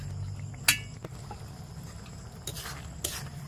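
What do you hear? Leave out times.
Metal spatula stirring and scraping around a steel kadai of simmering taro and fish curry, with irregular light clinks against the pan.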